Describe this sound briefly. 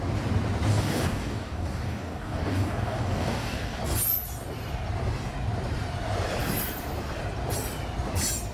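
Canadian National double-stack container well cars rolling past close by: a steady low rumble and clatter of steel wheels on the rails.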